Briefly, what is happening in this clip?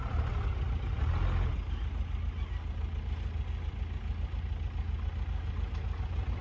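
Diesel engine of earthmoving machinery running with a steady low drone.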